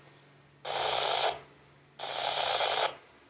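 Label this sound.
radio receiver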